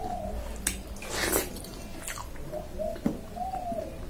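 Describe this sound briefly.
Close-up eating sounds: wet chewing and lip smacks as handfuls of soft khichdi are eaten by hand, with fingers squishing the rice on a steel plate.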